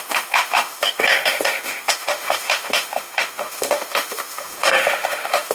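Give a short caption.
Plastic dough scraper scraping dough out of a bowl.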